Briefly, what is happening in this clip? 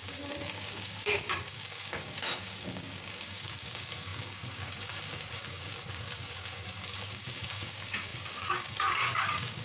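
Chopped onion and green chillies frying in oil in a kadhai, with a steady sizzle. A metal spatula knocks and scrapes against the pan as they are stirred.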